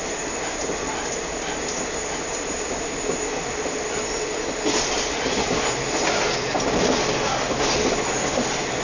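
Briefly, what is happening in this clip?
Sprinter diesel railcar running, heard from inside the passenger carriage: a steady rumble and rattle of the moving car.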